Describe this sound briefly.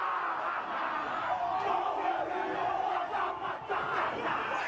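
Indigenous Australian war cry: a group of men shouting and calling together, with many voices overlapping, over steady stadium crowd noise.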